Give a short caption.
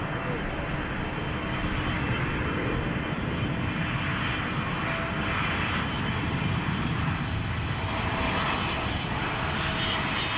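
Boeing 777-300ER's twin GE90-115B turbofans on landing approach: a loud, steady jet roar. A whine in it falls in pitch as the airliner passes.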